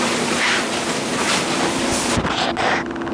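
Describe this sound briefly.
Holstein heifers mooing several times, each call rising in pitch.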